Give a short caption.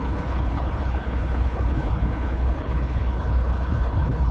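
The Peterbilt 389's PACCAR MX-13 diesel engine idling steadily.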